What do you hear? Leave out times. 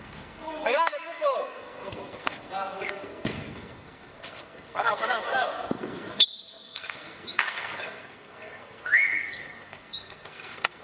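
Indoor five-a-side football play: players shouting.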